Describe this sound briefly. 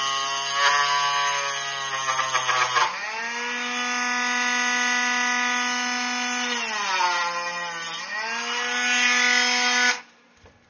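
Dremel rotary tool running at high speed, grinding into the plastic rear gear case of an RC buggy. The whine drops in pitch each time the bit bites into the part and climbs back when it eases off.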